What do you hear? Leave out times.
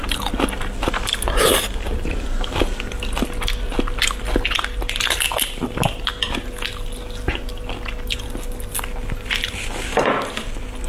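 Close-miked eating of seafood: biting, crunching and chewing in many short clicks and crackles.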